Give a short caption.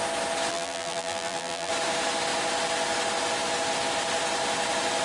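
Bauer 2300 psi brushless electric pressure washer running at full pressure, spraying through a Ryobi-size 15-degree nozzle: a steady loud hiss of spray with an even motor whine. On this nozzle it holds about 1900 PSI, less than with its factory nozzle.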